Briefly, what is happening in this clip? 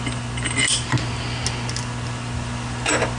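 Light metallic clicks and ticks as a keyed steel thrust washer is fitted onto the splined pinion shaft of a tractor pinion assembly.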